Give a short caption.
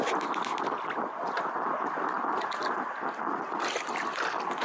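Small waves lapping and slapping against the hull and pontoons of a mini pontoon boat as it rocks at rest, with many little splashes and knocks against the bottom.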